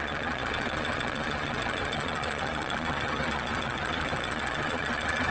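Mitsubishi Triton diesel engine idling steadily under the open bonnet, its timing belt freshly re-timed and crankshaft pulley replaced: the repair for the low-power fault where the revs would not climb past 1500 rpm.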